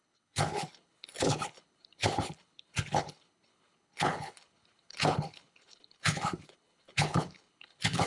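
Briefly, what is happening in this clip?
Chef's knife chopping kimchi on a wooden cutting board.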